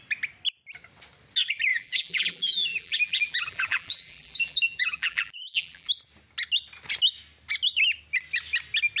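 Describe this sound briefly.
Sumatran-type oriental magpie-robin (kacer) singing a long, fast run of varied whistles and chattering notes, broken by a few short pauses.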